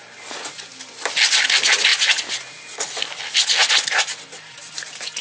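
Ferret scrabbling inside a long cardboard box, its claws scratching and scuffing on the cardboard in short, irregular bursts.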